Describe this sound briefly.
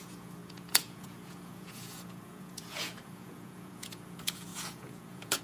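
Blue painter's tape being pulled off the roll in short rips and pressed down onto wood, with a few sharp taps.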